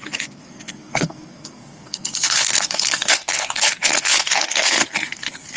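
A few light clicks of trading cards being handled, then a 2013-14 Upper Deck Black Diamond hockey card pack's foil wrapper being torn open and crinkled by hand for about three seconds, starting a little over one and a half seconds in.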